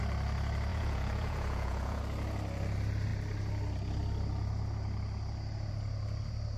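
A tractor's diesel engine runs steadily as it hauls a trolley loaded with soil. The low engine hum continues throughout, and the louder clatter eases after about three seconds as the tractor pulls away.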